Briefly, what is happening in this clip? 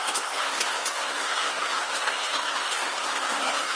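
Steady rain falling, with many small drop ticks.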